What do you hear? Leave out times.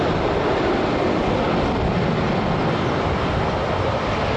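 Boeing 787-9 airliner's jet engines running at taxi power: a steady rush with a faint high whine.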